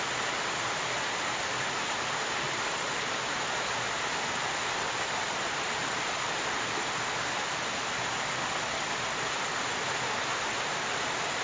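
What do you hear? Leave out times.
Steady rushing of a stream tumbling down small cascades between boulders.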